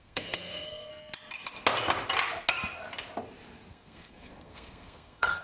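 A run of sharp clinks and knocks as a spoon scrapes yogurt into a stainless steel mixing bowl and taps against the bowl and a glass. The first knock, about two thirds of half a second in, leaves the metal bowl ringing for about a second.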